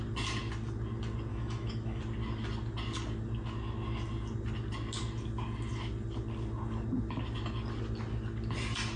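A person chewing chicken off the bone, close to the microphone, with scattered short wet mouth clicks and smacks, the sharpest one near the end. A steady low hum runs underneath.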